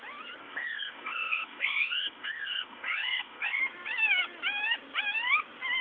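Newborn puppies whining: a quick run of short, high squeaky cries, about three a second, each sliding up or down in pitch.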